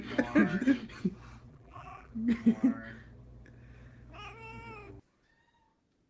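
Domestic cat yowling in low, drawn-out calls twice, then giving a higher meow about four and a half seconds in, after which the sound cuts off suddenly.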